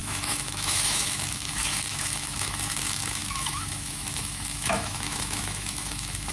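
Pancake batter frying in oil in a skillet: a steady sizzle with fine crackling, and one sharp click about five seconds in.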